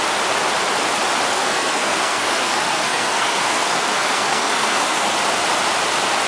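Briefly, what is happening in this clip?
Shallow mountain brook rushing and splashing over rocks and gravel in small cascades: a steady rush of water that never lets up.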